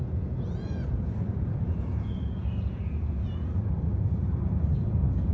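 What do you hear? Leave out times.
Cat mewing.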